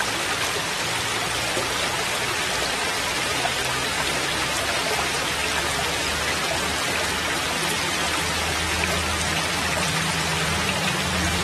Saint-Victor, Marseille, Frankreich - Marseille, Jardin de la colline Puget - Small stream
Marseille, Jardin de la colline Puget - Small stream.
[Hi-MD-recorder Sony MZ-NH900, Beyerdynamic MCE 82]
Marseille, France, August 2014